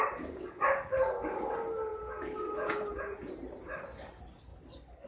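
Animal calls: a long steady call of about two seconds starting about half a second in, and a quick high bird trill about two and a half seconds in.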